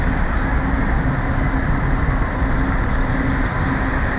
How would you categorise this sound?
Soundscapes > Nature